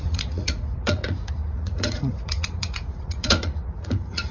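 Pliers gripping and turning a threaded galvanized steel pipe elbow, giving a string of irregular sharp metal clicks and scrapes as the fitting is tightened, over a steady low rumble.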